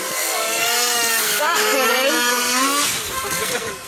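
RC race buggy motors whining as the cars run the track, the pitch sliding up and down with throttle and a couple of quick rev blips near the middle. The sound fades after about three seconds as the cars move off.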